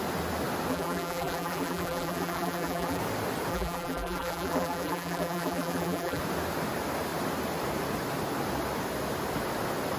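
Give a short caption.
Steady rush of flowing water, like a stream or small waterfall.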